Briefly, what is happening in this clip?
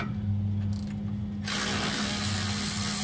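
Cordless electric ratchet backing out the M6 transmission oil pan bolts: a few light clicks as it is fitted to a bolt.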